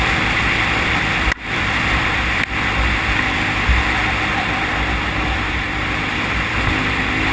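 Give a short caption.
ATV engine running steadily under way on a gravel trail, mixed with tyre and wind noise on a helmet-mounted camera.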